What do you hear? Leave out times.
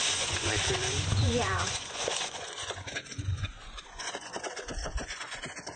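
Chef's knife chopping green onions on a wooden cutting board.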